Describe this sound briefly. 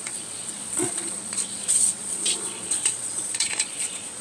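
Copper pipe fittings clinking and scraping as they are pushed together by hand for a dry fit: a few short, separate metallic clicks.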